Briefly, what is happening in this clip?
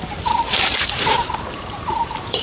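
Banana leaf rustling and crinkling as cooked banana flower and shrimp curry is tipped and spread onto it, in three short bursts.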